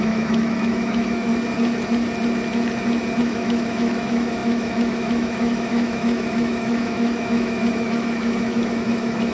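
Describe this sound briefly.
Electric stand mixer running steadily as it whips egg whites for a sponge cake.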